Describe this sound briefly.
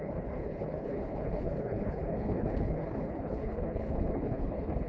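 Motorcycle engine running at a steady cruise with wind noise on the microphone, under a low road rumble.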